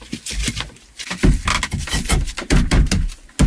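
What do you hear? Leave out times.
Repeated wooden knocks and thunks as split wooden boards and logs are handled and set against the dugout's plank walls and floor.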